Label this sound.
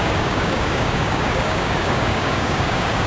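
waterfall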